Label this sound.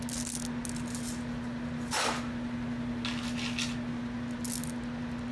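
jewelry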